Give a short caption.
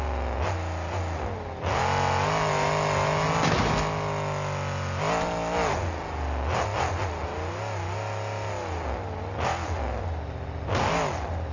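Monster truck engine running hard and revving, its pitch rising and falling repeatedly.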